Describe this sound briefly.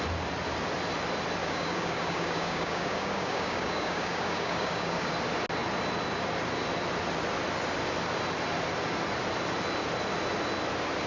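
Steady workshop machinery noise: an even rushing sound with a low hum and a faint, constant high whine.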